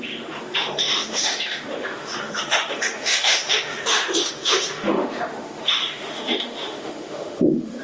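Clear plastic bag crinkling and rustling in the hands as it is opened and a small connector plug is taken out, in quiet irregular bursts of crackle.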